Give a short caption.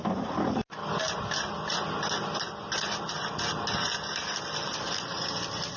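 Electric arc welding on a pickup truck's steel chassis to reinforce it.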